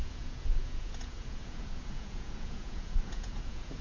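A few faint computer mouse clicks, about a second in and again after three seconds, over quiet room tone.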